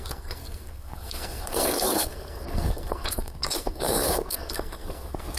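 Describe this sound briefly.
Close-miked eating: a person slurping wide flat noodles from a spicy soup in several loud slurps, with wet chewing in between.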